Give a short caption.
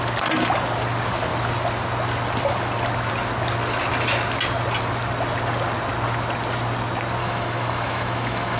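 Steady outdoor poolside ambience: a low hum with a faint trickle of water, typical of a swimming pool's circulation.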